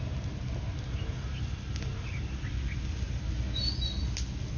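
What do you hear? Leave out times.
Wood fire under a grill crackling, with a few sharp pops, over a steady low rumble. Faint short bird chirps come and go.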